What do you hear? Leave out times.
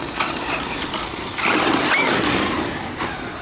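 Thunder Tiger SSK v2 RC truck running on a brushless electric motor, driven in quick bursts.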